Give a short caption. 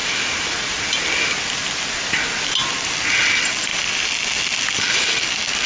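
Lamb roast and potatoes sizzling faintly in an open camp oven over hot coals.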